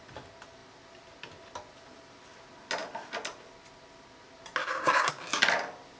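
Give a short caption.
Scattered light clicks and knocks as the work is handled at the needle and presser foot of a walking foot sewing machine, which is no longer running.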